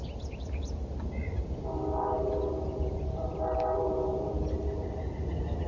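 Distant locomotive air horn sounding two blasts, about a second long each, a chord of several tones, over a steady low rumble.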